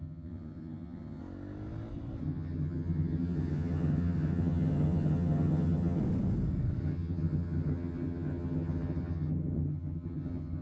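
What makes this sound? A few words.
dirt bike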